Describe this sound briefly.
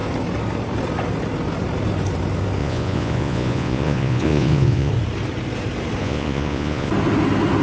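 Heavy-equipment diesel engines running steadily, the engine note jumping to a different pitch and level several times.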